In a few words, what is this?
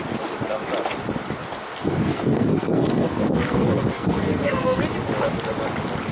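wind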